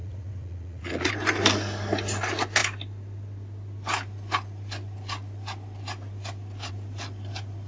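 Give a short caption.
HP Ink Tank 315 inkjet printer running a black copy: a clattering burst as the job starts.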